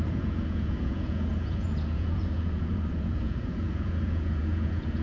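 Steady low hum of background noise, with no distinct event.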